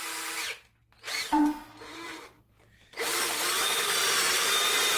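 Cordless drill running in three bursts: two short ones, then a steady run of about three seconds.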